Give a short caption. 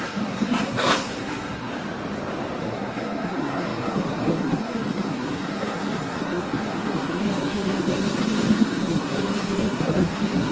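Loaded BNSF covered grain hopper cars rolling past, their steel wheels clicking over rail joints over a steady rumble.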